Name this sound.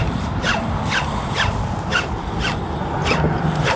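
fishing reel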